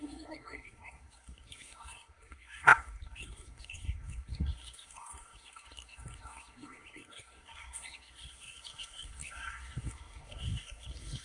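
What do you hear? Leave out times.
Chicks peeping constantly in quick high chirps while a hen clucks to her brood.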